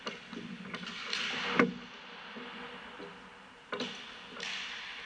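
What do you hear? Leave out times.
Hockey sticks knocking against pucks in a few sharp, echoing cracks.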